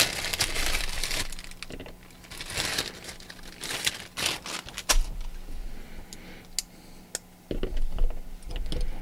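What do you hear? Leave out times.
Small plastic Lego pieces clicking and snapping as they are pressed together by hand, in irregular light clicks, with short bursts of pieces rattling and sliding across the desk.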